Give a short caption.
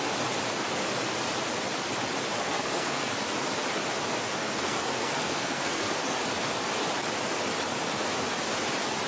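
Water pouring steadily from several spouts of a large stone fountain, a constant even rush.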